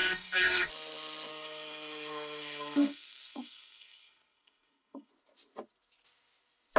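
Handheld rotary tool with a conical grinding bit grinding the steel inside an axe head's cutouts for about a second, then running free with a steady whine until it stops about two and a half seconds in. A few light knocks follow, with a louder double clack near the end, as metal is handled on the wooden bench.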